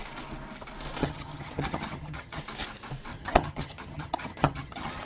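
Plastic wrapping on trading-card packaging crinkling and tearing as it is handled and opened, with a few sharp knocks, the loudest two about three and a half and four and a half seconds in.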